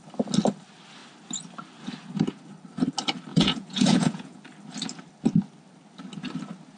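Bark chip substrate crackling and rustling in short, irregular bursts as a toad and a garter snake shift and struggle on it.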